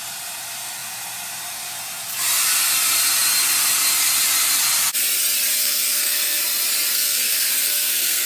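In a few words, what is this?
hair dryer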